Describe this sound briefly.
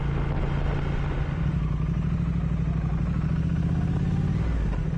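Triumph Speed Twin 1200 parallel-twin engine heard from the rider's seat while riding.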